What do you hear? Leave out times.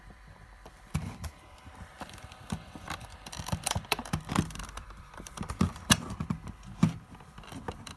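Handling noise from a plastic novelty radio alarm clock: scattered clicks, light rattling and rubbing as it is turned and its controls are touched.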